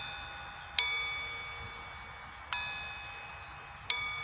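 A ringing metal chime struck three times, about a second and a half apart; each strike rings on with several clear tones and slowly fades.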